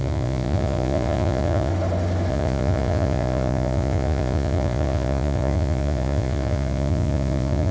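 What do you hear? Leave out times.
2008 Maserati GranTurismo's V8 catching on a cold start.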